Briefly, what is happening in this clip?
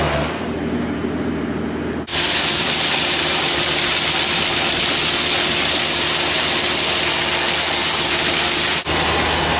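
Engine of a compact street-cleaning machine running steadily while its front-mounted rotary weed brush scrubs along the paved kerb edge, a steady hissing scrub over the engine hum.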